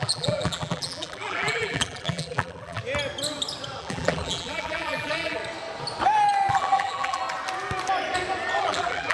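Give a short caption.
Basketball game sound in a gym: a ball bouncing on the hardwood court with repeated knocks, mixed with players' and spectators' voices calling out, all echoing in a large hall.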